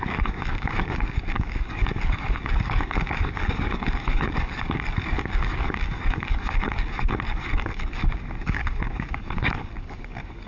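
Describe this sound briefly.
Handling noise of a body-worn camera being jostled as its wearer moves: rustling and rubbing against fur, with many small clicks and knocks.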